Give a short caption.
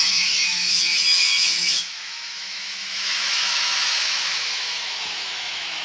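Angle grinder with a cutting disc cutting through a metal pipe, the cut easing off several times as the disc lifts and spins free.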